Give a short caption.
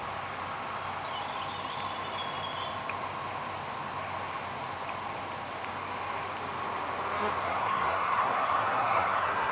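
Steady high-pitched insect trill, one unbroken tone.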